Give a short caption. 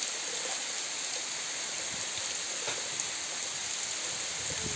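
Heavy rain falling steadily on a wet, puddled yard, palm fronds and grass, a dense even hiss.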